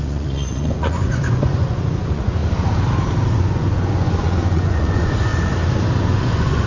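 Steady low rumble of riding a motorbike through city traffic.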